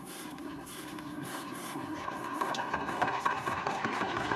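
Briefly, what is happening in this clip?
Small wooden DIY model diesel engine being started: a few slow knocks that quicken.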